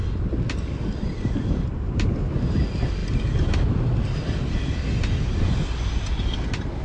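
Wind buffeting the microphone as a low rumble, with a sharp tick about every second and a half.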